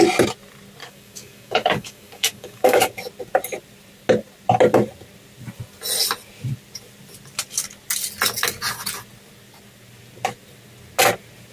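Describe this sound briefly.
Hands working a wooden toolbox and bench: scattered knocks and clicks of wood and tools being picked up and set down.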